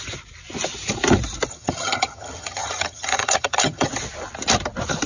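Plastic centre-console trim and gear-lever boot being pulled free around the gear selector of a Mercedes C-Class: handling rustle broken by several sharp plastic clicks and snaps, the loudest three coming between about three and a half and four and a half seconds in.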